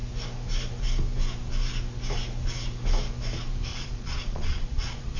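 Aluminium sunshade being unscrewed by hand from a Nightforce riflescope's objective, its threads rasping in a run of short scrapes, about three or four a second.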